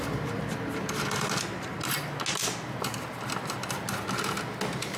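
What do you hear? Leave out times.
Irregular small clicks and taps of a screwdriver and fingers working small screws and parts in the sheet-metal chassis of a mini PC.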